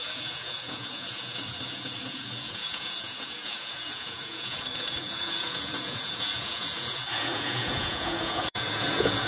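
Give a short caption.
Bandsaw running and cutting a curve through a thick hardwood board: a steady whirring hiss of the blade in the wood. The sound shifts abruptly a few times.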